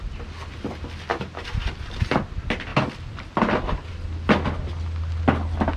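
Stones of an umu clacking and knocking against one another as rocks are shifted by hand and with tongs: about a dozen irregular knocks, over a steady low hum.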